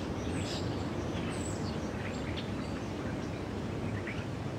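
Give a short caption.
Outdoor ambience.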